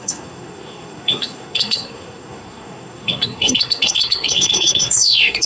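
European goldfinch singing: a few short, high chirps, then from about halfway a fast run of repeated notes that ends in a long falling sweep.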